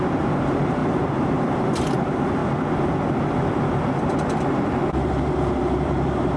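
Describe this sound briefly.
Jet airliner cabin noise in flight.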